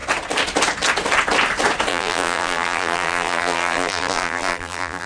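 Audience applauding: many hands clapping in a dense patter that thins out and stops just before the end.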